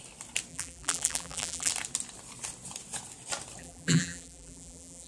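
A cat chewing and licking at small scraps of turkey meat: a run of small, quick wet clicks and crunches. About three and a half seconds in, a short cough-like voice sound is the loudest thing.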